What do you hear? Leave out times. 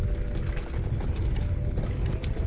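Mountain bike descending a dirt trail: wind rumbling on the microphone, tyres on the ground, and the bike rattling and knocking over bumps, with a faint steady whine that comes and goes.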